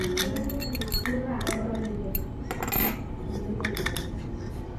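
Brass Navtal 7-lever padlock and its key handled: small metallic clicks and rattles as the key works the lock, then one loud sharp click with a short ring about three seconds in as the shackle snaps shut, followed by a few lighter clicks.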